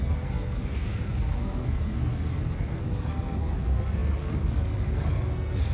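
A shallow river running over stones, a steady rushing with a low rumble of wind on the microphone.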